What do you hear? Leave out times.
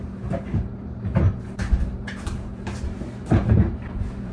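Kitchen chairs being picked up, set down and shifted on the floor.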